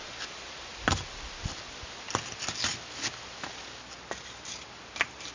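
Sandstone rocks being set down and shifted by hand on a fire-pit ring: a few faint, scattered knocks and scrapes of stone on stone, the loudest about a second in.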